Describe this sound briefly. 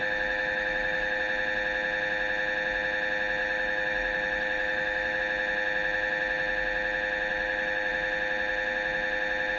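MRI scanner's gradient coils buzzing steadily at a high pitch while running a coronal diffusion-weighted brain scan.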